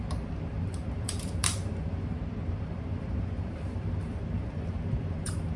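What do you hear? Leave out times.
Crab leg shells cracking and snapping while being picked apart and bitten.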